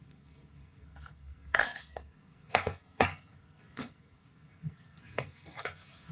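Homemade slime being squeezed and pressed into a plastic tub, with a series of separate sharp clicks and taps from the slime and the plastic tub and lid.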